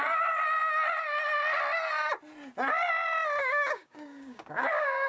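A person wailing in three long, high-pitched cries with a slight wobble in pitch, each starting with a short lower sound; the last cry is the longest.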